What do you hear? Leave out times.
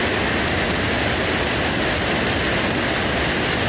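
Water pouring over a concrete dam spillway and crashing down into the pool below: a loud, steady rush of water noise.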